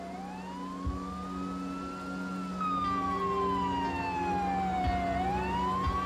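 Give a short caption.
Ambulance siren wailing.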